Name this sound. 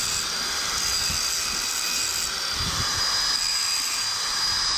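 angle grinder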